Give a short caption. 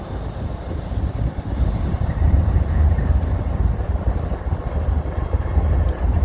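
A train rumbling past: a steady low rumble with a few faint clicks scattered through it.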